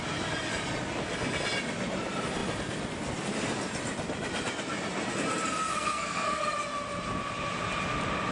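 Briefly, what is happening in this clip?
Freight train cars rolling steadily past, the wheels clicking rhythmically over the rails.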